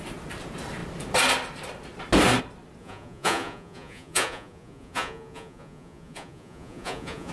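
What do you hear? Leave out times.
About half a dozen irregular knocks and bumps.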